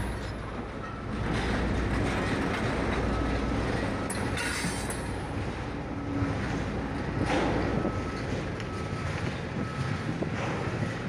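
Railway tank cars rolling slowly along a siding, wheels clattering over the rail joints with a few short, high wheel squeals near the start and about four seconds in. The low rumble fades about halfway through as the cars move away.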